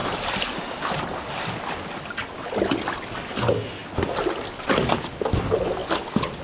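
Handling noise from a fabric backpack being lifted and shifted, rustling, with irregular knocks and bumps of hands and gear against the side of a boat. The knocks come thicker and louder in the second half.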